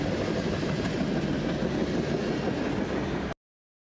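Freight train of refrigerated boxcars rolling past at track side, a steady loud rumble of wheels on rail. It cuts off abruptly to silence about three and a half seconds in.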